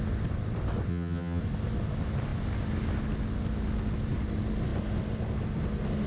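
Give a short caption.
Yamaha YZF-R3's parallel-twin engine holding a steady cruising speed, its drone unchanging in pitch, buried in heavy wind rush over the microphone.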